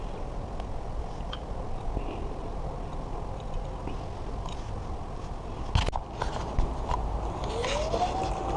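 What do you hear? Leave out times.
Small metal clicks and knocks of hand tools working the brake disc bolts on an e-bike hub motor.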